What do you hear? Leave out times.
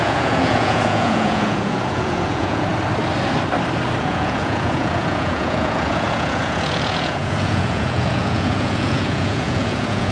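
A convoy of farm tractors drives past one after another with their diesel engines running.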